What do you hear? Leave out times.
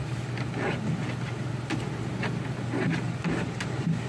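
Steady low hum with scattered faint clicks and a few soft knocks.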